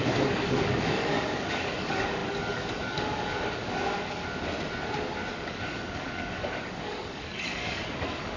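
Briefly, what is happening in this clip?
Keihan electric commuter trains: first a steady motor and running hum from a train at close range.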